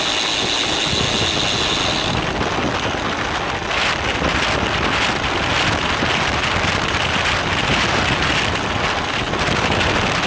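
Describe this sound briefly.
Wind rushing over a bicycle-mounted camera's microphone while racing, mixed with rapid rattling from the bike over the road.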